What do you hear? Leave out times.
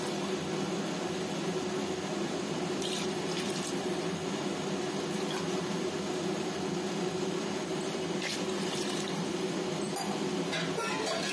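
Water being poured glass by glass into a steel pot of hot chicken masala: a steady sizzling hiss, with clusters of sharp clinks as the glass knocks against the pot.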